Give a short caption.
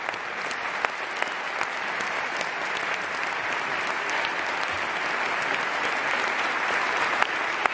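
Audience applauding steadily, a dense patter of many hands clapping without letting up.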